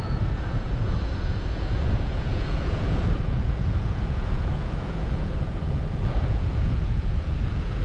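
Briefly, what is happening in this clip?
Steady low rumble of road and wind noise from travelling along a street in a moving vehicle, heaviest in the bass.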